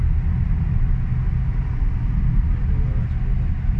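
Steady low rumble of a car driving through a road tunnel, heard from inside the cabin: engine and tyre noise with no marked changes.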